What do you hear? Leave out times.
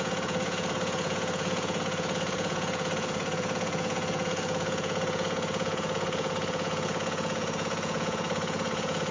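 Antique belt-driven 35mm projector mechanism running steadily.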